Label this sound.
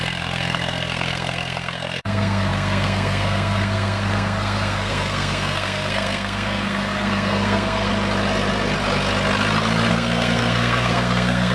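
tractor engine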